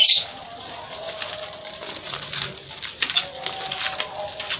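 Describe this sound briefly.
Lovebirds giving short, sharp high calls.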